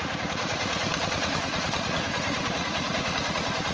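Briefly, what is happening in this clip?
Engine-driven circular saw rig running steadily under load as a kapok log is fed lengthwise through the blade and split into a plank.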